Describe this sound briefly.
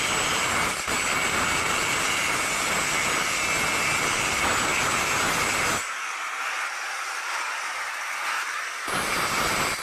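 Handheld electric angle grinder grinding the steel bars of a window grill.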